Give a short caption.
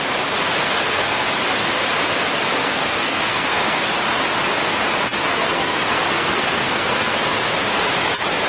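Waterfall in a narrow sandstone slot canyon pouring into a shallow pool: a steady, loud rush of falling water.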